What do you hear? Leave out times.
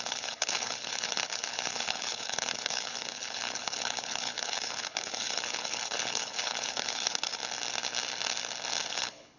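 Cheap Harbor Freight flux-core wire welder running a continuous bead on a cast-iron Chrysler 361 big-block engine block, welding shut a freeze crack.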